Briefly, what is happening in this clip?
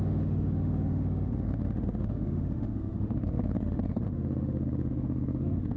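Triumph Scrambler 1200 XC's 1200 cc parallel-twin engine and exhaust under way.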